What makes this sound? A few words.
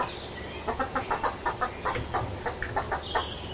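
chicken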